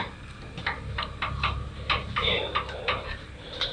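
Irregular faint clicks and ticks, several a second, over a steady low hum.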